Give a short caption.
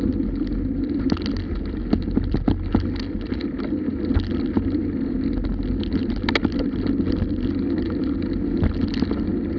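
Bicycle ridden fast over a rough dirt trail, heard from a bike-mounted camera: a steady rumble of tyres and wind, with frequent sharp rattles and knocks over the bumps.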